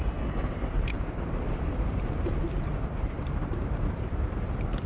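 Wind buffeting the microphone, a steady low rumble, with one sharp click about a second in.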